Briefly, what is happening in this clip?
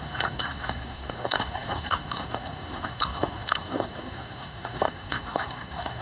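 A person biting into and chewing a crisp macopa (wax apple) close to the microphone: irregular short crunches and mouth clicks.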